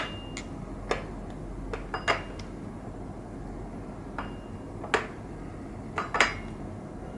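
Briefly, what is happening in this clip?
Light metallic clicks and clinks, about a dozen at uneven intervals, some with a brief high ring. These come from the steel needles and fittings of a Harrison semi-automatic sock knitting machine being handled and set by hand.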